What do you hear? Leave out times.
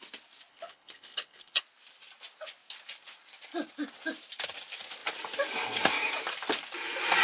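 Bare feet squelching and slapping through wet mud.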